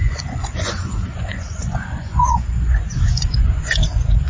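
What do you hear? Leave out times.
A macaque chewing and biting food close up.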